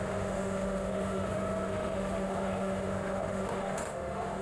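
A machine's steady, even-pitched hum, with a few sharp clicks near the end.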